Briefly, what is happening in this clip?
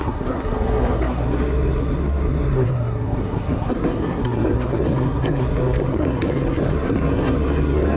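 Yamaha Fascino scooter's single-cylinder four-stroke engine running on the move. Its note drops and picks up again several times as the speed changes, with wind buffeting the microphone throughout.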